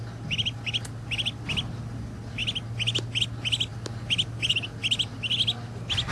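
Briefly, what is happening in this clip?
Muscovy ducklings peeping: short high peeps in quick runs of two to four, repeated again and again over a steady low hum.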